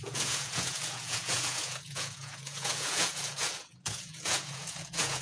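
Plastic packaging crinkling and rustling as a parcel is unwrapped by hand, with a brief lull about three and a half seconds in.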